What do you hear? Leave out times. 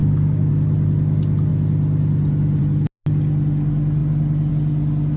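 Lamborghini Huracán EVO's V10 engine idling steadily, heard from inside the cabin, with a few faint clicks.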